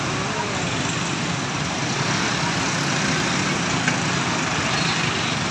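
Dense motorbike and scooter traffic idling and creeping forward in a jam, with a city bus's engine running alongside: a steady, low mix of many small engines.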